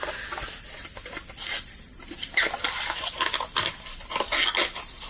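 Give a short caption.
Light rustling and scraping with small scattered clicks as a small cardboard cosmetics box and its tube are handled.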